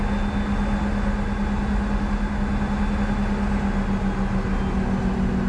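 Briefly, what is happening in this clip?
Boeing 717's rear-mounted Rolls-Royce BR715 turbofan engines heard from a cabin seat just beside them while taxiing: a steady drone with a low hum that sags slightly in pitch.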